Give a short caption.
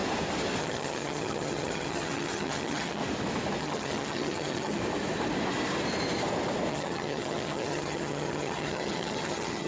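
Freight train of covered hopper cars rolling past close by: a steady loud rumble with wheels clattering on the rails.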